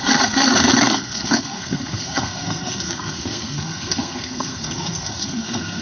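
A short burst of knocking and rustling, loudest about half a second to half a second in, with faint voices murmuring in the background.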